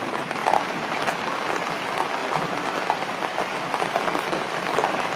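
Heavy rain falling steadily on wet surfaces, an even hiss dotted with the patter of individual drops.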